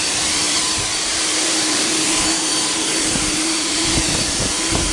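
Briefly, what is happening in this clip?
"Volkodav" cold fog generator running steadily, its blower motor hissing with a constant hum as it sprays insecticide solution as a fine aerosol.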